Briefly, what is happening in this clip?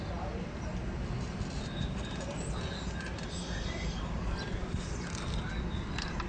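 A hex driver working a small screw into an RC go-kart's steering linkage, with a few faint ticks.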